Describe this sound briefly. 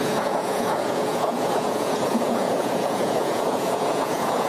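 Wet/dry shop vacuum running steadily, a constant motor whine with air rushing through its hose as the hose is worked over a long-haired goat's coat.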